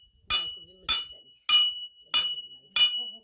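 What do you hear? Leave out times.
Steady hammering on metal.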